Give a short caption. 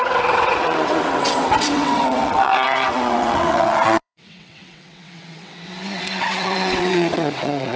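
Rally car engine at high revs under hard acceleration.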